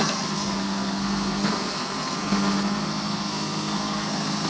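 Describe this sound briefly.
JCB 3DX backhoe loader's diesel engine running steadily while its backhoe bucket digs.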